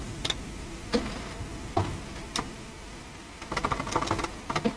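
A few faint computer keyboard key presses, scattered and about a second apart, with a short run of quicker taps near the end, against near silence.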